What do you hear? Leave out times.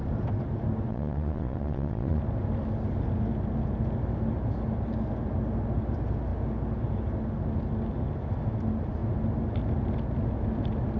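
Car driving on a gravel road, heard from inside the cabin: a steady low drone of engine and tyres with a constant hum, and occasional faint ticks.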